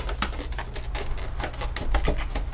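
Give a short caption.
Cardboard collector box and its clear plastic window insert being handled and pulled apart: irregular clicks, taps and crinkles, over a steady low hum.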